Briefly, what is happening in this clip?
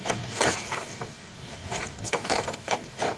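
Irregular sharp plastic clicks and knocks from the HP 5820 printer's carriage as its blue ink-tube cover is pressed down, unlatched and lifted off.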